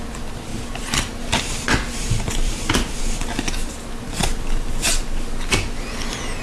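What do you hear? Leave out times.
Glossy baseball trading cards being flipped through by hand, one after another.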